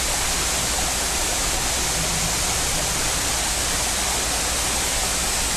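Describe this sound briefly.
Rushing water of a mountain waterfall and its stream: a steady, even rush with no other sound.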